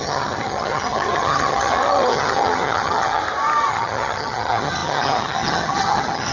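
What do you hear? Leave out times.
A basketball dribbling on a hardwood gym floor and sneakers squeaking in short chirps as players run the court. Steady crowd chatter runs underneath throughout.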